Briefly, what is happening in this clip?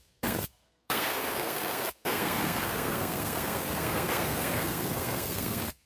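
Compressed-air blow gun blasting into a Ford Ranger's cabin air filter housing to blow dust out of the ventilation ducts: long bursts of loud hissing air that cut off abruptly several times and start again.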